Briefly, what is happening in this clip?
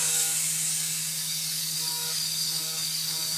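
Tormach 440 CNC mill's spindle running with an end mill cutting an aluminum part, a steady hum under a high hiss.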